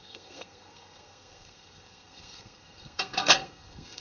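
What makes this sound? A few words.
pot lid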